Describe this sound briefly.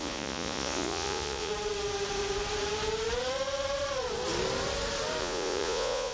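FPV freestyle quadcopter's four brushless motors and propellers whining. The pitch swoops up and down constantly with the throttle through rolls and dives, over a rushing noise.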